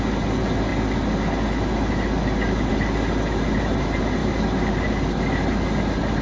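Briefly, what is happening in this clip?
HVAC unit humming: a deep steady drone under an even rushing noise, with faint high whining tones on top.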